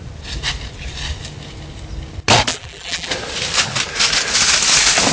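A single sharp crack of a compound bow shot at a whitetail buck about two and a half seconds in. It is followed by loud crackling and crashing through dry leaves and brush as the hit deer bolts.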